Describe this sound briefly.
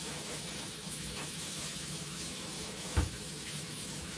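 Handheld shower sprayer running steadily, water spraying onto a wet dog in a bathtub.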